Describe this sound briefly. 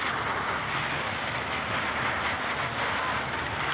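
Car engine running hard at steady high revs as the car circles the wall of a well of death, with tyre noise on the wooden planks; a loud, continuous din with no breaks.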